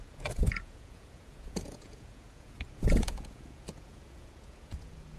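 A few irregular knocks and thuds, the loudest about three seconds in.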